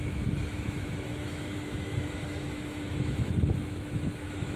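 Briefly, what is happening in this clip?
Wind rumbling and buffeting on a phone microphone outdoors, over a steady low mechanical hum with one constant tone.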